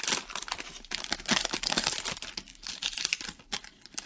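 Plastic wrapper of a 2020 Score NFL trading card value pack being torn open and crinkled in the hands, a dense run of sharp crackles.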